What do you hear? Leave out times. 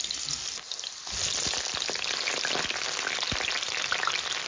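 Eggplant slices sizzling steadily in hot oil in a pan.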